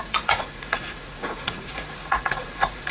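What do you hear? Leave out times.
Irregular small clicks and ticks of a screwdriver turning a small screw out of a circuit board, the metal tip clicking in the screw head.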